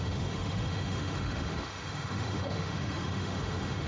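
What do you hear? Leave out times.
Steady drone of an aircraft's engine and propeller heard inside the cockpit.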